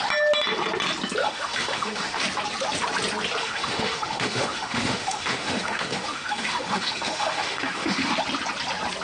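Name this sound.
water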